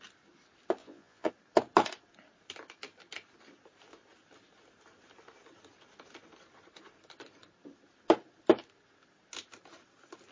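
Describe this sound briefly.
Hand socket wrench working the cylinder-head nuts off a Minarelli AM6 two-stroke engine: a scattered run of light metal clicks and tool rattle.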